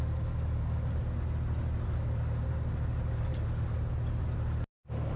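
Semi truck's diesel engine running at highway speed with road noise, heard from inside the cab: a steady, loud low drone. It cuts out completely for a moment about five seconds in.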